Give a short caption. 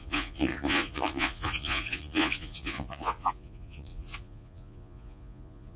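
Close-miked chewing of grilled beef large intestine (daechang): wet, squishy mouth sounds with quick clicks and smacks.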